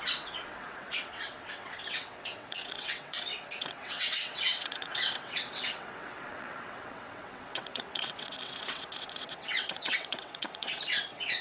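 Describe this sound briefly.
Pet budgerigars chirping and squawking in many short, sharp calls.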